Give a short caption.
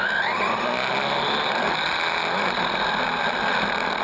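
Onboard sound of a Team Associated RC8.2e brushless electric 1/8-scale buggy racing on dirt. The motor and drivetrain whine rises and falls in pitch with the throttle, over a steady rush of tyre and track noise.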